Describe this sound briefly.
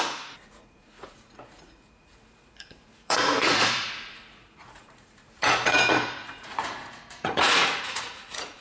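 Hammer blows on the edge of a sheet-steel floor-pan panel clamped over a hardwood die, bending the lip over a little at a time with many small blows.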